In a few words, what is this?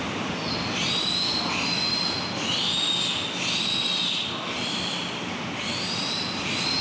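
piglet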